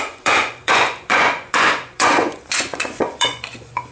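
A wooden baton strikes the spine of a knife forged from a farrier's rasp, driving the blade down through a board. There are about two and a half blows a second, each with a short metallic ring. After about two seconds they turn into lighter, uneven taps.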